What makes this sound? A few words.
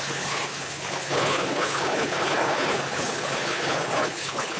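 pressure washer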